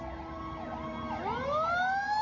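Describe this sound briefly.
Fire apparatus sirens sounding together over a low engine rumble.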